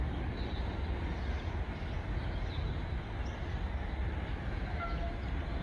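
Outdoor background: a steady low rumble with faint bird chirps.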